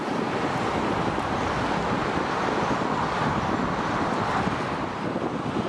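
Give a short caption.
Steady road traffic and rail noise with wind on the microphone.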